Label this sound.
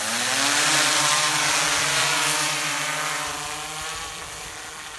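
drone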